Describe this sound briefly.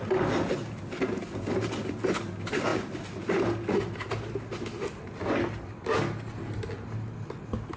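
3D-printed plastic case halves scraping and rubbing as they are pushed together over a taped battery pack, with irregular clicks and knocks of plastic against plastic.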